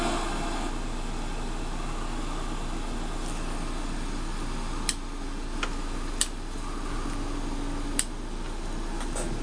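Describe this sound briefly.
Static hiss from the 1974 Zenith F472 W3 clock radio's speaker as it is tuned between stations, with scattered sharp crackles and brief fragments of broadcast sound.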